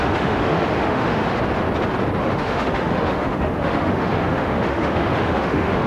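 Steady hiss and rumble of VHS tape noise, playing back from a blank, unrecorded stretch of videotape.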